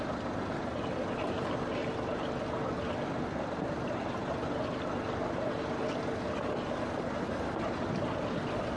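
Steady rushing noise of a sailboat in a river lock chamber, with a faint steady hum from about a second in until about seven, and a few sharp knocks.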